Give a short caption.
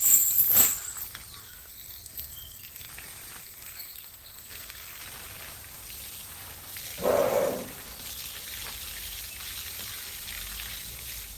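Hose water spraying and splashing onto an Asian elephant's hide and the wet ground, a steady hiss.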